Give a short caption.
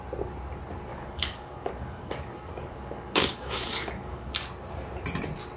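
Close-miked eating sounds from instant noodles and chicken steak: wet chewing and mouth noises, with a few sharp clicks of cutlery against the bowl.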